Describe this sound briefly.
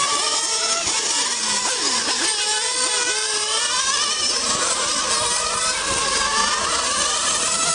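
Several radio-controlled model race cars' small engines running at high revs on the track, their high-pitched whine rising and falling as the cars accelerate and brake through the corners.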